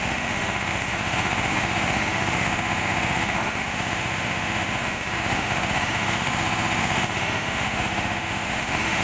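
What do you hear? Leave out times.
A sawmill band saw driven by belt from a stationary engine, running steadily with a fast, even pulse and a constant whirr of the machinery.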